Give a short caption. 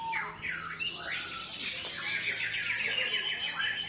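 Many caged songbirds singing at once: a dense, unbroken chorus of fast chirps, trills and squawks.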